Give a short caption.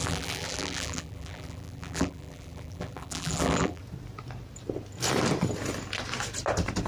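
A cat scrabbling and clawing at a crinkly fabric pop-up play tunnel, rustling and scratching the material in irregular bursts, with runs of quick claw scratches.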